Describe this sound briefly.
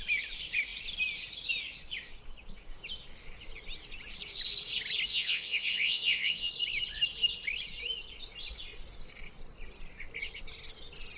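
A dense chorus of small songbirds chirping and trilling, with many overlapping high calls.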